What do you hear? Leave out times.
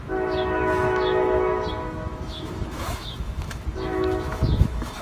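A horn sounding a steady multi-note chord in long blasts.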